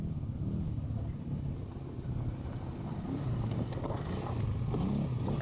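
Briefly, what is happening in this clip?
Quad bike (ATV) engine revving up and down as it is ridden over a trail, with clatter and scraping from the ride.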